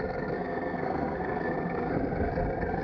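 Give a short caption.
Tamiya M26 Pershing radio-controlled model tank driving: a steady mechanical whine and engine-like drone from the model, shifting in pitch several times as it moves.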